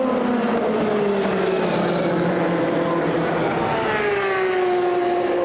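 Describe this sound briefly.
Endurance racing car engines at race pace, braking and downshifting several times: the engine pitch falls in steps, gear by gear, between stretches of hard acceleration.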